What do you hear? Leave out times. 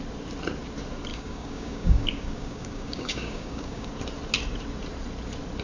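Soft squishing of cooked ramen noodles being lifted and stirred on a paper plate.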